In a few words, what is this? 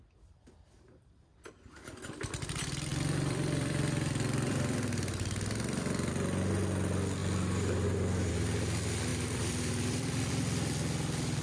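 lawn mower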